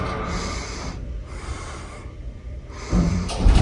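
Montgomery Vector hydraulic elevator car riding down, heard faintly from inside the car: a low steady rumble with a soft hiss that fades and returns. A louder low sound comes about three seconds in as the car nears the floor.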